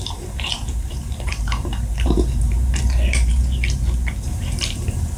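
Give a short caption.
Close-miked chewing and biting of spicy fried noodles and waffle-iron-pressed food.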